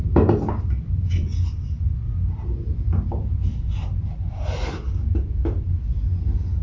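Small wooden box and its sliding lid handled on a metal saw table: a knock about half a second in as a piece is set down, a few light taps, and a short scrape near the end as the lid slides along its grooves. A low steady hum runs underneath.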